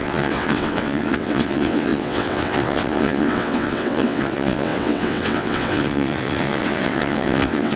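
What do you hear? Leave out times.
Steel wheels of a 7.5-inch gauge live-steam train's freight cars rolling on the rails.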